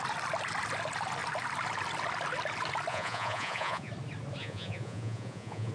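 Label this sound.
stream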